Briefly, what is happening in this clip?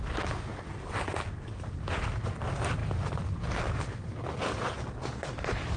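Footsteps walking over woodland ground, an irregular series of crackling steps.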